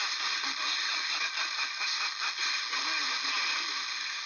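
Weak wideband FM broadcast on 105.9 MHz demodulated by a software-defined radio: a voice talking faintly under heavy, steady hiss from the marginal signal.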